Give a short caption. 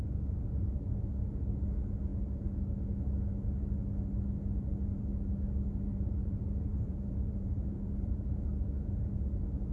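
Steady low rumble of a container ship under way, with a constant hum from its machinery running without change.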